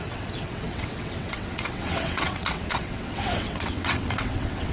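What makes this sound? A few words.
insects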